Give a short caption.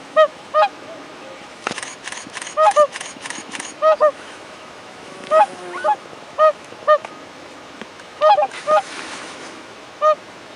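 Whooper swans calling.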